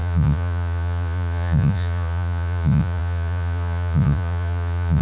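Computer mouse clicking five times, about a second apart, each click a quick double tick. A steady low electrical hum runs underneath.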